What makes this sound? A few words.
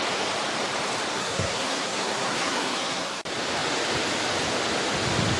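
waterfall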